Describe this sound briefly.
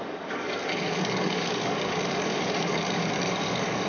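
Monarch engine lathe taking a heavy turning cut on a metal bar, with chips breaking off the cutting insert: a loud, steady machining noise.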